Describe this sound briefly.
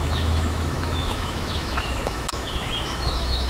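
Birds chirping in woodland: scattered short calls over a low steady rumble, with a few faint clicks.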